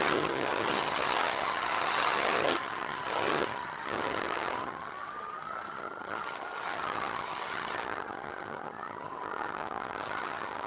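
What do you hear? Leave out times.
Electric pusher motor and propeller of a Bixler RC foam plane, heard from the onboard camera, whining and rising and falling in pitch with the throttle over wind rush.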